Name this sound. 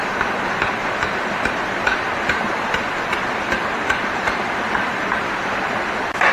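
knocking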